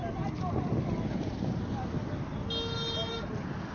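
Men's voices calling out over steady outdoor background noise, with a short horn-like toot about three seconds in.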